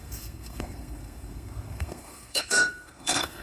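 Two short metallic clinks, just over half a second apart, in the second half; the first rings briefly. They come from a steel pipe center finder tool knocking against a steel pipe, after a near-quiet stretch with one faint click.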